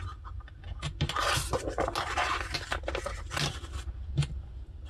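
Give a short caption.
Thin overhead-projector transparency film and paper crinkling and rustling as they are handled and folded, in irregular spells, with a few sharp clicks.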